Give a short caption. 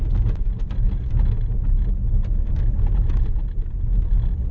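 Dodge Charger AWD driving over packed snow, heard from inside the cabin: a steady low rumble of engine and tyres, broken by many small clicks and knocks.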